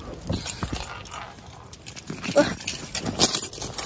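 Rear side door of a 2002 Jeep Liberty being opened by hand: the handle pulled, the latch clicking, and a few knocks as the door swings open.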